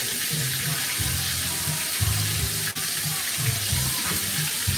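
Catfish frying in hot oil: a steady sizzle throughout.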